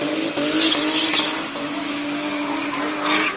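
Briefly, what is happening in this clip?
Drift cars sliding through a corner in tandem: engines revving hard, their notes climbing and falling again and again as the throttle is worked, over the steady squeal of spinning tyres.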